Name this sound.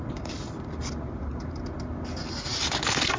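paper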